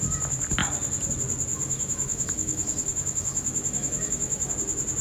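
Insect trilling: a steady, high-pitched trill pulsing about ten times a second, faint against a quiet room, with a faint click about half a second in.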